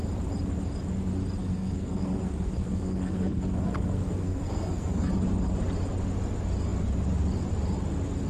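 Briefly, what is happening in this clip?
Airbus A320 jet airliner climbing out overhead, its engines a steady distant low rumble. Crickets chirp in a steady run of short high pulses over it.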